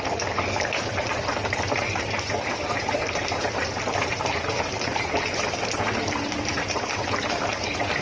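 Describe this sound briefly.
Coconut-milk sauce with fish simmering in a wok, a steady soft bubbling.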